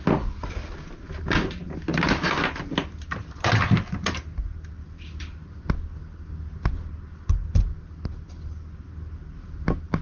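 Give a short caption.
Old National Panasonic 14-transistor radio's speaker popping and crackling irregularly over a steady low hum, with no station coming through.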